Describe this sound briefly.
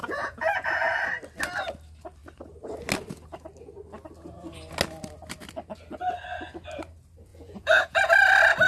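Chickens calling in loud, drawn-out squawks.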